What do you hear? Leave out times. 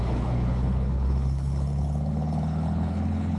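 Classic sports car engines accelerating hard and changing gear, pitch climbing and dropping with each shift, as several cars pass one after another with abrupt cuts between them.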